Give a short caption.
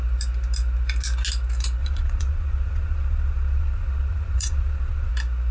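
Scattered light clicks from the small fold-out armor flaps on the legs of a Hot Toys Iron Man Mark V diecast figure as they are worked open and the figure is handled.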